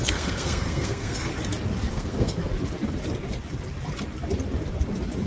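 Wind buffeting the microphone in a steady low rumble, with choppy water splashing and lapping and occasional short crackles.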